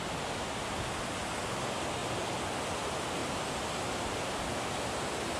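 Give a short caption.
Steady rush of water pouring over a spillway, an even roar with no breaks.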